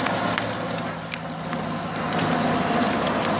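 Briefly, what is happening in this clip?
Pink battery-powered ride-on toy motorcycle driving along a concrete sidewalk: a steady low hum from its electric motor, with scattered clicks and crunches from its hard plastic wheels rolling over the pavement.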